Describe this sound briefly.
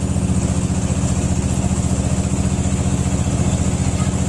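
A small engine idling steadily, with a fast even beat and no change in speed. A few short, faint high chirps come over it.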